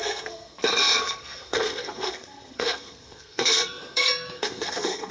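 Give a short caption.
Metal spoon scraping and knocking against a steel pan while stirring onions frying in oil to brown them.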